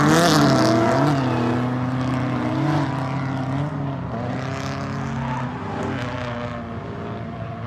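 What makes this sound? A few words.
car engine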